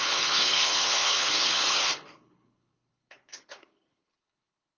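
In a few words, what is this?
impact wrench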